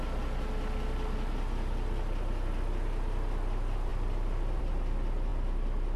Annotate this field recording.
Closed train station, parking, Lodz, author: Aleksandra Chciuk